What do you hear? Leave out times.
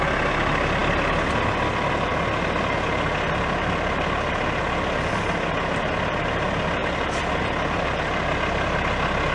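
Caterpillar C15 inline-six diesel engine of a Peterbilt 379 semi truck running steadily.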